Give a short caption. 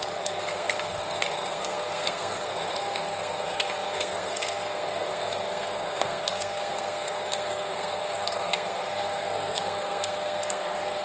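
Chicken pakoda pieces deep-frying in hot oil: a steady bubbling sizzle dotted with fine crackles. A steady low hum runs under it.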